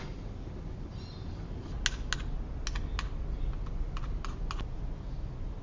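Scattered sharp clicks and light taps of hard plastic and metal parts being handled at a motorcycle's battery compartment under the seat, as the battery is lifted out, over a low steady rumble.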